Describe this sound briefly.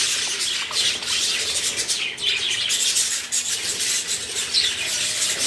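Flock of budgerigars chattering and twittering continuously. A few soft wing flaps sound close by.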